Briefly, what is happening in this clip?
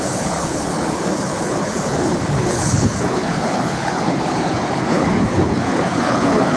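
Loco-hauled passenger train of Mark 3 coaches rolling past at speed.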